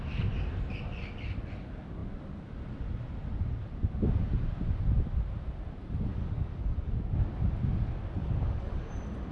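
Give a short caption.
Street traffic ambience: cars driving past and moving through a junction.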